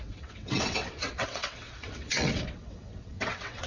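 Light knocks and scrapes of handling on a brick stove surround as a spirit level is set on the top course of bricks, with one sharper knock a little past two seconds in.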